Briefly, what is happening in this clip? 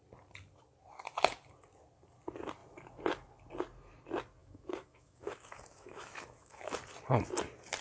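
Close-miked chewing and crunching as a person eats a spicy Thai salmon salad with raw lettuce and cucumber: irregular wet crunches and mouth clicks.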